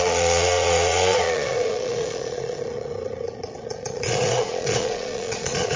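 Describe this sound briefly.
Large two-stroke Stihl chainsaw running.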